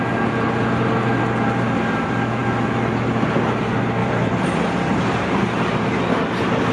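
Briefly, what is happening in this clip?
A Siemens Vectron electric locomotive in BLS Cargo livery rolls past hauling freight wagons, its wheels clattering over the rail joints. After a cut, a DB class 294 diesel shunting locomotive runs with a steady low engine drone.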